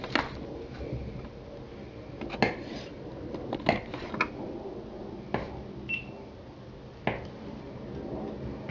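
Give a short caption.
Kitchen knife slicing a ball of fresh scamorza cheese on a wooden cutting board: several sharp knocks, irregularly spaced, as the blade meets the board.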